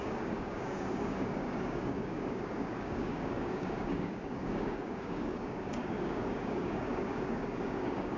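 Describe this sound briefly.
Rusich 81-740/741 metro train heard from inside the car as it pulls away.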